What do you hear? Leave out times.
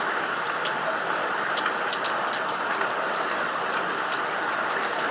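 Steady rain falling, with irregular sharp ticks of drops hitting nearby surfaces.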